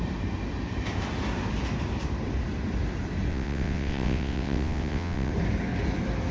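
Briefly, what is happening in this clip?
Freight train cars rolling past: a steady low rumble of steel wheels on the rails.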